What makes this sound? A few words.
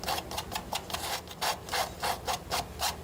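palette knife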